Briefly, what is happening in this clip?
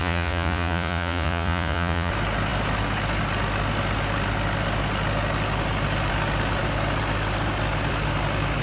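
Tracked rice combine harvester (Sit Charoen build) running under load while cutting and threshing rice.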